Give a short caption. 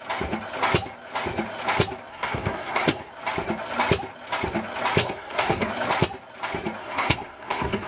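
7 hp Waterloo Boy Type K single-cylinder hit-and-miss stationary engine running, an even, rapid rhythm of sharp knocks and exhaust beats.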